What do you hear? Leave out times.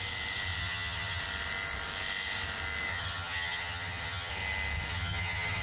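Electric dog clippers with a number 10 blade running steadily as they are drawn through a dog's coat.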